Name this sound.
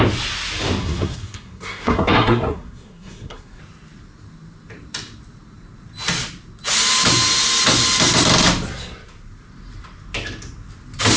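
circular saw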